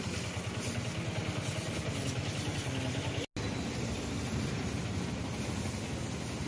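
A motor running steadily with a fast, even pulsing, cutting out for an instant about three seconds in.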